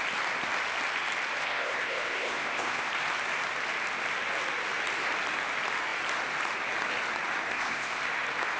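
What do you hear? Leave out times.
A large audience applauding without a break.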